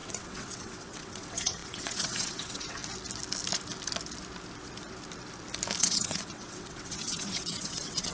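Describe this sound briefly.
Sparge water trickling from a tube onto a bed of mashed grain and running down through the grains: a faint, uneven hiss with a few brief louder swells.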